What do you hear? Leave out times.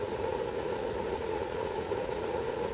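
Water spraying steadily onto charred wood mulch: an even hiss with a constant hum underneath, unchanging throughout.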